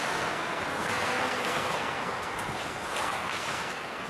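Ice hockey play in an indoor rink: a steady scraping hiss of skate blades on the ice, with several sharp clacks of sticks and puck.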